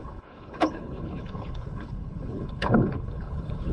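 Wind rumbling on the microphone aboard a small open boat on the sea, with a sharp click about a second in and a louder knock near the end, likely the boat being handled.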